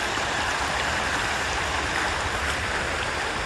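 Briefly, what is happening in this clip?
Shallow river running over rocks.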